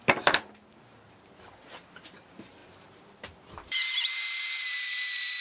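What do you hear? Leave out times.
Table-mounted wood router running at high speed with a steady high whine, dipping slightly in pitch a few times as a board is pushed across the bit to cut a 3/16-inch partition groove.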